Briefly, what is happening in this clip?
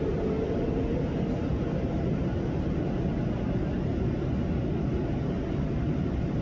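Steady, loud rumble of an airliner's jet engines and rushing air, heard inside the passenger cabin as the plane climbs after takeoff.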